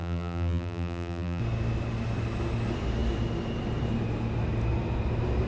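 New York City subway train moving past along the platform: a steady rumble of wheels and traction motors with a faint high whine, slowly building a little louder.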